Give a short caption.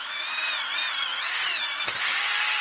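A power tool's electric motor running in two stretches.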